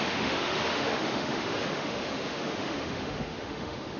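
Ocean surf breaking and foaming water washing through the shallows, easing off gradually toward the end.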